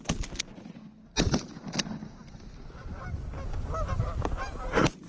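Shotgun shots fired at flying geese: several sharp shots near the start, a loud one about a second in and another, the loudest, near the end. Geese honk in between.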